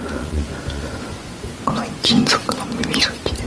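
A man whispering close to the microphone, with a few short sharp clicks in the second half.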